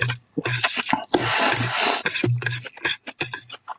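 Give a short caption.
Close-miked noodle eating: wet chewing and lip-smacking clicks.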